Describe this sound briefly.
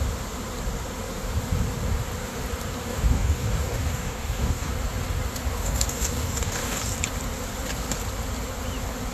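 A honey bee swarm buzzing: the steady hum of thousands of bees in the air, stirred up as the swarm is shaken from a shrub into a hive box.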